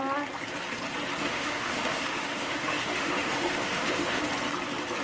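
Bath tap running into a filling bathtub: a steady rush of pouring water that stops abruptly near the end.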